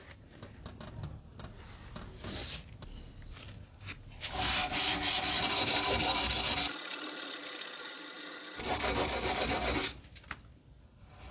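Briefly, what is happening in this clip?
Steel blade of a carbon-steel sashimi knife (yanagiba) being rubbed against an abrasive by hand in back-and-forth strokes to remove rust. It comes in spells of steady rubbing.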